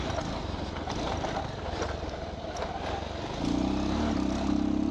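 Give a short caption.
Bajaj Pulsar 220's single-cylinder engine running while riding a rough dirt road.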